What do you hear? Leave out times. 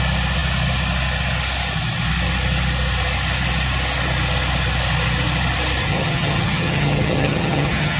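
Farm tractor's diesel engine running steadily under load, close by, as its front loader scoops and lifts silage into a feed mixer wagon.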